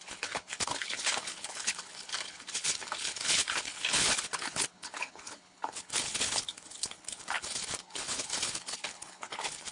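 A box being unpacked: many short, irregular rustles, crinkles and light knocks from cardboard packaging, a foam packing tray and small plastic parts bags.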